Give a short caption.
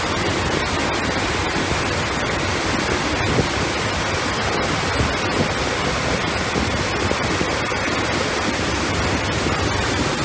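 Steady rushing noise of wind and water aboard a boat under way, with gusts buffeting the microphone.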